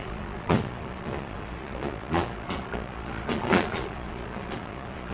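Metal knocks, clicks and scrapes of a Dell PowerEdge R240 1U server being slid onto its rack rails and pushed home: about a dozen sharp knocks spread over several seconds, the loudest a little past halfway, over a steady low hum.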